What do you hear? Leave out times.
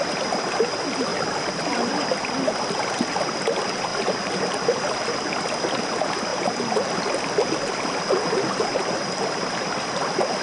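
Shallow rocky stream running and babbling steadily, with many small gurgles, and a thin steady high-pitched tone alongside.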